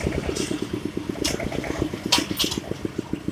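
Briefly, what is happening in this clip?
A small engine running steadily with a fast, even beat, starting after a brief silence, with a few sharp knocks over it.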